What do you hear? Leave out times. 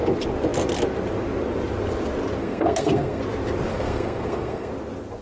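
Ratchet and socket clicking and clinking as the fill plug on a 1955 Porsche 356 Speedster's steering box is undone.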